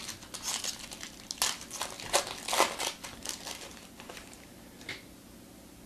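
Foil wrapper of a Topps Chrome baseball card pack crinkling and tearing as it is opened by hand and pulled off the stack of cards. A run of sharp crinkles lasts about five seconds and is loudest near the middle.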